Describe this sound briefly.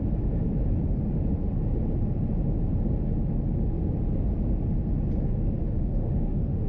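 Steady drone of a Peterbilt rollback tow truck's diesel engine and road noise, heard inside the cab at highway speed.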